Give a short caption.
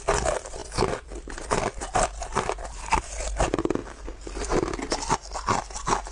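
Frozen cola ice being bitten and chewed, close to the microphone: a dense, continuous stream of sharp cracks and crunches as the hard ice breaks between the teeth.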